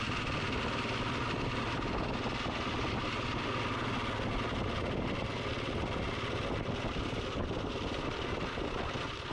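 Honda ATV engine running steadily under light throttle while riding along a dirt trail, with the rough-ground clatter of the machine mixed in.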